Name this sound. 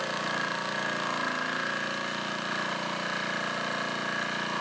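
jigsaw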